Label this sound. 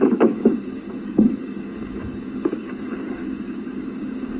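hum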